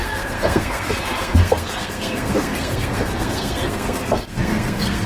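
Rolling pin rolling a thin disc of flour-dusted maida dough on a rolling board: a steady rubbing, with a few light knocks of the pin.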